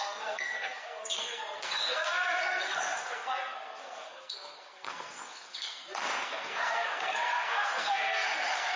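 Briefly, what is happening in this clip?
Indoor volleyball rally: players' shouts and calls echoing in a gym, with a few sharp slaps of hands and arms striking the ball.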